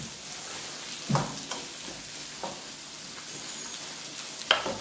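Vegetables sizzling in oil in a wok while a wooden spatula stirs them. A few knocks of the spatula against the pan stand out, the loudest about one and a half seconds in and near the end.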